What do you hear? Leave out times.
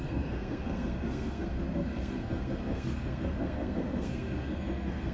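Freight train in motion, heard from aboard an intermodal well car: a steady, loud rumble and rattle of steel wheels running on rail, with occasional faint clicks.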